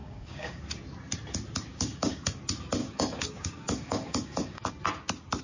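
Stone pestle pounding chopped green herb stems in a stone mortar: a steady run of sharp knocks, about four or five a second, starting about half a second in and getting louder.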